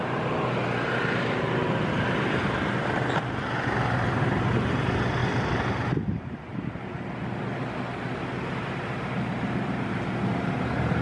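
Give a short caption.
Road traffic noise.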